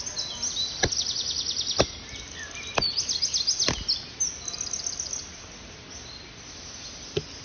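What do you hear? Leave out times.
Songbirds singing over a steady outdoor background, in repeated rapid high trills. Now and then come sharp snaps and knocks of dry branches being stepped over and gathered.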